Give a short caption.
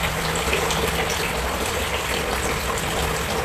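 Kitchen tap running steadily, with water splashing and sloshing as hands wash produce in a plastic container of foamy water.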